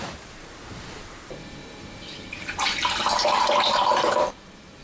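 Liquid pouring into a mug for about two seconds, stopping abruptly, then a single sharp click near the end.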